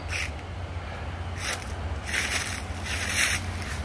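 Footsteps crunching through dry fallen leaves, four or so irregular steps, over a steady low hum.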